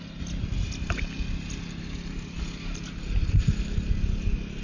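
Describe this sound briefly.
Wind rumbling on a phone microphone and handling noise as the phone is carried, over a steady low hum.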